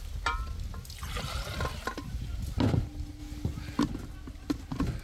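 Liquid pouring and trickling as blended pumpkin and coconut juice is strained. A sharp knock about two and a half seconds in, with a few lighter clicks after it.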